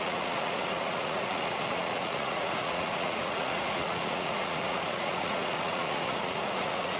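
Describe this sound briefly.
Vehicle engine idling steadily, with a constant low hum under an even rushing noise.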